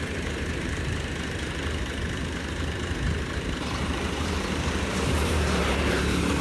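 Diesel farm tractor engine running steadily at idle, a low even hum that grows louder over the last couple of seconds.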